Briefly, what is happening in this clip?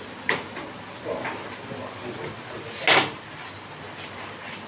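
Kitchen clatter: a few scattered light knocks of utensils being handled at the stove and counter.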